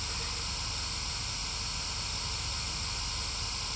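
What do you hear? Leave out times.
Steady, unbroken static hiss from a GhostTube spirit box app's white-noise stream.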